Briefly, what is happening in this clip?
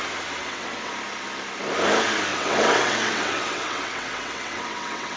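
Petrol engine of a 2006 Hyundai Santa Fe (180 PS) revved in quick blips, each rising and falling in pitch and dropping back to idle. The revs come in groups of three or four.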